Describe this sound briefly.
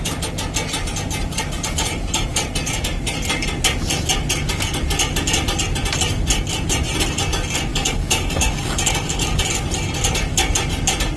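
Hand-operated jack ratcheting as its long steel handle is pumped, a fast, unbroken run of metallic clicks from the pawl as a heavy load is lifted.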